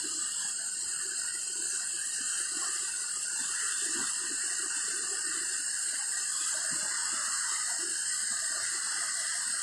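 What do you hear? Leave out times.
Floodwater of the swollen Moctezuma River rushing steadily past beneath a bridge: a strong, fast current.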